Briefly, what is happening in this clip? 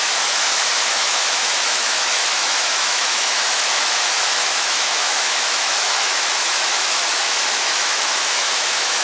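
Steady rushing of water, an even hiss that never breaks or changes.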